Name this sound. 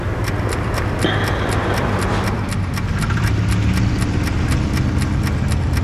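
clock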